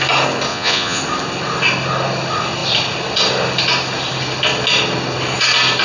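Scattered sharp clicks and light metal clinks, the largest cluster near the end, as the push mower's stop cable and bail are worked by hand, over a steady low hum.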